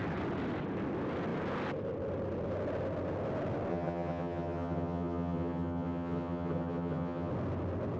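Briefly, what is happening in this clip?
A lifeboat's engine runs with a loud, steady rumble, mixed with wind and sea noise.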